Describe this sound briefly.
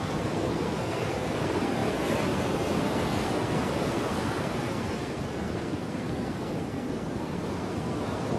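Storm surf on the Black Sea breaking on a pebble beach.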